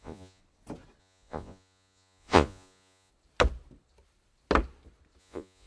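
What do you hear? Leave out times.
Footsteps on a wooden floor: about ten steps at a walking pace, each a sharp knock on the boards.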